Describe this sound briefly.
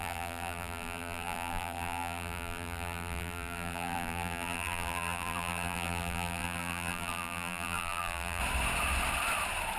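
BMW F800GS motorcycle's parallel-twin engine running along a dirt road.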